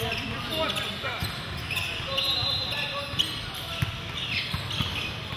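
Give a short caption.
A basketball being dribbled and bouncing on a hardwood gym floor in live play, many sharp bounces scattered through, over indistinct chatter from players and spectators in a large, echoing gym.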